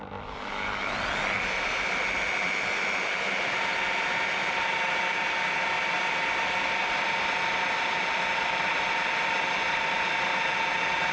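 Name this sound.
magnetic drill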